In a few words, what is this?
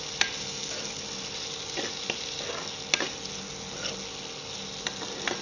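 frying food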